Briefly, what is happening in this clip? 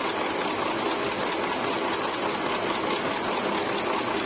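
Automatic chewing gum machine running at speed: a loud, steady, fast mechanical clatter.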